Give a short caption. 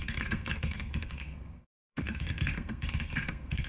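Continuous typing on an aluminium KFE mechanical keyboard with lubed Greetech Black linear switches on 55 g springs, a polycarbonate plate and PBT keycaps.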